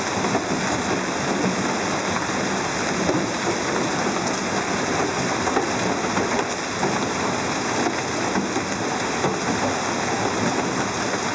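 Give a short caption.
Hail and rain pelting parked cars and the hail-covered street during a heavy hailstorm: a loud, steady, dense patter of countless small impacts.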